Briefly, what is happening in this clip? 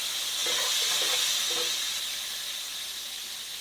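Diced red potatoes sizzling steadily in hot oil in a pot as fresh lemon juice is poured in.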